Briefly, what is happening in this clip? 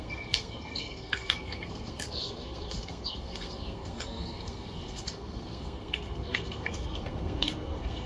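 Kittens chewing and licking raw chicken: a run of small, sharp, wet clicks and smacks at irregular intervals, over a steady low rumble.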